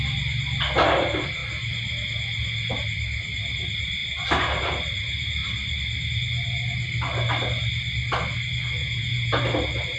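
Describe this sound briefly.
Night insects chirring steadily, several shrill tones held without a break, over a low steady hum.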